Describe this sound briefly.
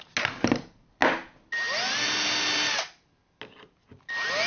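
Cordless drill-driver fastening a concealed cabinet-door hinge into plywood.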